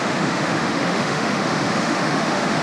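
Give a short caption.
Ocean surf breaking and washing up onto a sandy beach: a steady, even rush of white water.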